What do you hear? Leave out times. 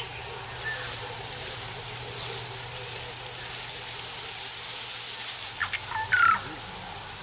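Wild birds calling.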